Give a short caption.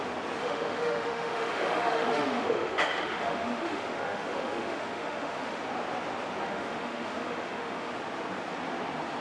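Indistinct background voices over a steady noisy hum.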